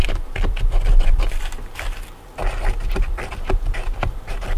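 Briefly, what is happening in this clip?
A plastic zip tie stirring two-part epoxy on a piece of cardboard on a wooden bench: irregular scraping and small taps over low dull thuds.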